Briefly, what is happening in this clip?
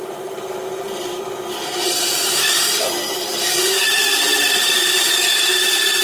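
Bandsaw running with its blade cutting through a wooden vase blank, a steady hum under a rasping cutting noise.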